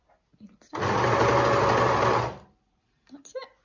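Janome overlocker (serger) running at a steady speed for about a second and a half, stitching along the next edge after a corner turn. It starts about a second in and stops abruptly.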